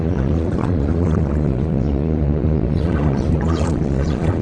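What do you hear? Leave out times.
Calm lagoon water lapping gently at a sandy shoreline: small trickling splashes over a steady low rush.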